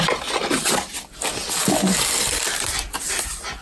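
Packaging rustling and crinkling, with a few light clicks and knocks, as a small cardboard box is handled and lifted out of the crate.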